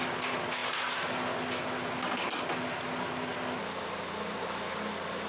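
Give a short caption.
Steady machine hum of a commercial kitchen full of pressure fryers, with a few sharp metal clanks.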